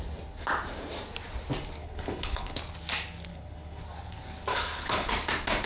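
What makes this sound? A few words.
cracks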